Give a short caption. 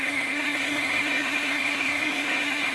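Personal single-serve blender motor running at a steady high speed with a constant high whine, puréeing a green smoothie.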